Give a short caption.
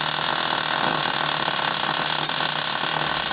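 MIG welding arc burning continuously as the torch lays one long bead on steel: a steady, loud hiss with a low hum.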